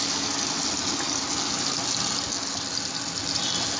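A masala-marinated fish slice frying in sesame oil on a hot iron dosa tawa: a steady sizzle with small crackles.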